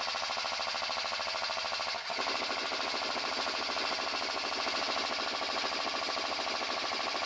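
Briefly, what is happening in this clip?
Laser tag replica of an FN Minimi light machine gun firing a long sustained burst: its internal recoil gearbox cycles rapidly, giving a continuous fast mechanical rattle.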